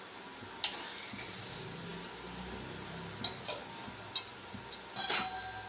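Metal kitchen utensils clinking and tapping against a stainless steel pot: a sharp clink about half a second in, a few lighter taps later, and a ringing clank near the end.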